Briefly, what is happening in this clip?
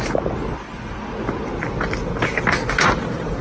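Plastic DVD case and its paper inserts being handled.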